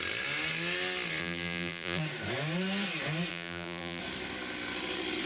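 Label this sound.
chainsaw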